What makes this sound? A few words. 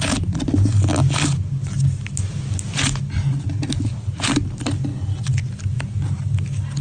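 slime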